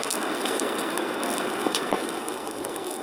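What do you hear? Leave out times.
Wood campfire crackling with scattered sharp pops, over a steady hiss of wet snow falling on the tarp and woods.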